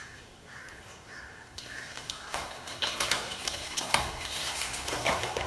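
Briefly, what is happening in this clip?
Kitchen knife slicing and scraping through packing tape on a cardboard box, with tapping, scratching and cardboard rustling as the flap is worked open.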